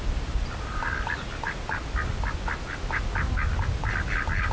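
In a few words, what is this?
duck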